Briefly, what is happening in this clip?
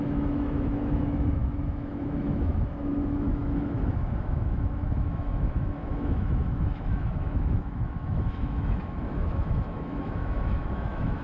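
Open-top bus's diesel engine running steadily under constant wind buffeting on the open upper deck.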